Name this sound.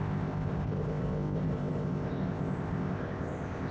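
road traffic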